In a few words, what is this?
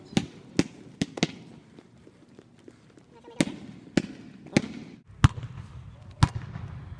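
basketball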